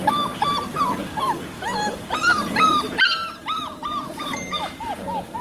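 Five-week-old puppies yipping and whining in quick high-pitched calls, about four a second, with a short pause about halfway.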